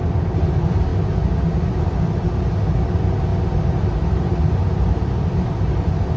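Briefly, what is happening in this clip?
Payne gas furnace running steadily: a low rumble with a few steady hum tones over it.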